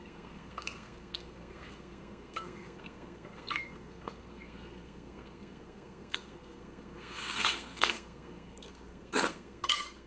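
Close-miked chewing and mouth sounds of a person eating poutine, with small clicks and scrapes of a wooden fork against the plate. The loudest, sharp noises come about seven and a half and nine and a half seconds in.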